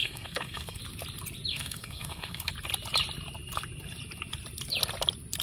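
Wet squishing and scattered soft clicks of raw chicken pieces being kneaded by hand in marinade on a plate, over a steady low rumble. A few short, high downward bird chirps come in now and then.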